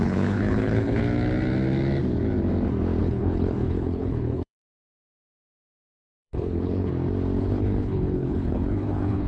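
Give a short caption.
Kawasaki KLX110L pit bike's small single-cylinder four-stroke engine running under a rider, revving up and pulling through the gears.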